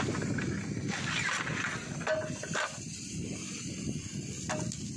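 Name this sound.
frying food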